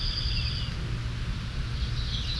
Warren Lake Cape Breton Highlands National Park Nova Scotia
Warren Lake in the Cape Breton Highlands National Park in Mid June. You can hear Swainsons Thrush, Least Fly Catcher, Coyote Barking, ocean surf and the sounds of Lobster Fishermens boats as they collect traps.
NS, Canada, 13 June 2010